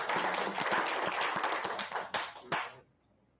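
Audience applauding, with a few louder single claps near the end, dying away about two and a half seconds in. A single sharp thump right at the end.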